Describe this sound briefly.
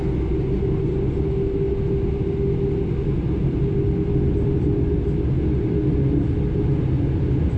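Inside an SKM Tricity electric commuter train running along the line.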